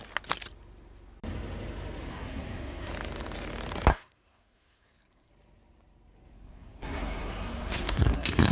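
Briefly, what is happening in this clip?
Car tyre rolling over plastic wireless headphones, which crack and snap in a rapid series of sharp cracks.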